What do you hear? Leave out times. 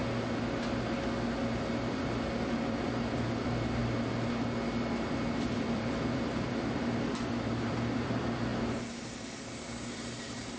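Steady rush of cleanroom ventilation and wet-bench exhaust air with a constant low hum.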